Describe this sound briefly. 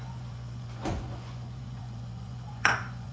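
A spoon clinking against a glass mixing bowl a few times while adding crushed red chili flakes to sliced vegetables.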